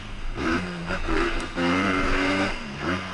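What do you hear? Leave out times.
2015 Honda CRF250R dirt bike's single-cylinder four-stroke engine under hard riding, its revs climbing and dropping again and again as the rider works the throttle and shifts through corners and straights.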